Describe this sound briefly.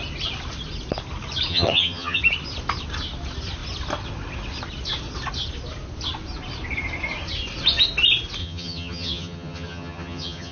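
A backyard hen and her chick calling.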